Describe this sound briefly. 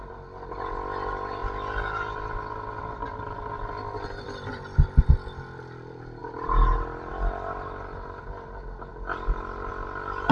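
YD85 two-stroke engine with a Master Blaster expansion-chamber pipe running.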